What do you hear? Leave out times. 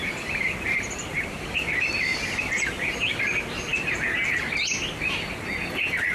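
A dense, busy chatter of many bird chirps and calls, with now and then a short, sharp higher note standing out above it.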